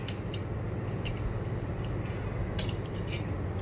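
A handful of light metallic clicks and taps as a transducer carriage is slid and set on the stainless steel mounting rail of a clamp-on ultrasonic flowmeter, over a low steady hum.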